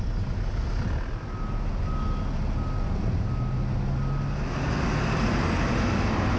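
Street traffic rumble with a vehicle's reversing alarm beeping six times, evenly spaced about every half second, through the middle; a vehicle engine grows louder near the end.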